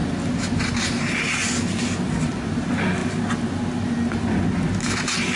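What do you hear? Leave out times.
Sketchbook pages being turned by hand.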